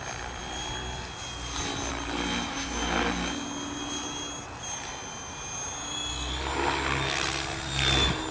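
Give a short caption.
Electric Mikado Logo 600 SE radio-controlled helicopter in aerobatic flight: a high steady whine from its motor and drive, with the rotor blades whooshing.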